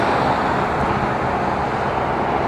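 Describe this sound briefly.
Diesel locomotives of a CN freight train running as the train approaches, a steady low engine drone with a rumble of traffic-like noise.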